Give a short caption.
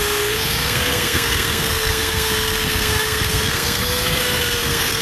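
Angle grinder with an 80-grit flap wheel running steadily, sanding the rubber sidewall lugs off an RC crawler tire in light passes.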